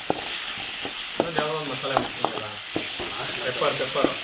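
Chopped onions, green chillies and spice masala sizzling in hot oil in a metal kadai, while a steel ladle stirs and scrapes around the pan with repeated clinks.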